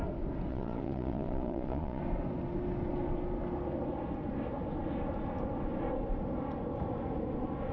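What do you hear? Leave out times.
A steady engine drone.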